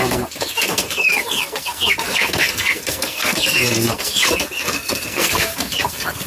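Chicks peeping over and over in short, falling chirps, with a hen giving a low cluck near the start and again about three and a half seconds in.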